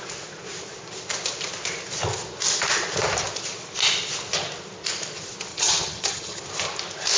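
Bare forearms and hands slapping, tapping and brushing against each other in Wing Chun chi sao sticky-hands training: an irregular patter of light taps with about four louder slaps, the loudest near the end.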